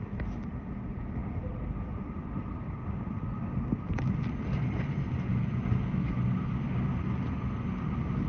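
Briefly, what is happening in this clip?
Low rumble of an approaching Alstom Metropolis C830 metro train in the tunnel, growing slowly louder.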